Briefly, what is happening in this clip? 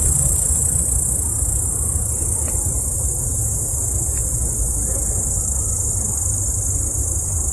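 Crickets chirring in a steady, high, unbroken buzz over a low rumble.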